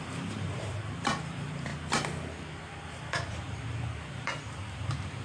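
Plastic rice paddle knocking as cooked rice is scooped out of a rice cooker's pot: four sharp clicks, about a second apart, over a faint steady low hum.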